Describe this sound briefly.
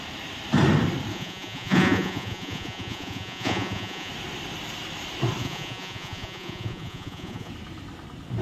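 Steady hissing noise with a handful of sharp metal clanks on steel mesh floor panels.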